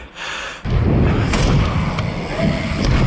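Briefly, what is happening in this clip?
BMX tyres rolling fast over wooden bike-park ramps, heard through a helmet-mounted camera.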